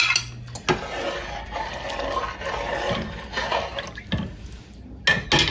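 Water boiling in a metal pot with rice just added, bubbling steadily as a metal spoon stirs it. The spoon clinks against the pot just after the start and again near the end.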